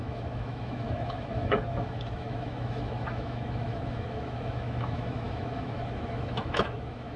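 A few light clicks and knocks of parts being handled at the car's radiator support, the loudest about six and a half seconds in, over a steady low hum.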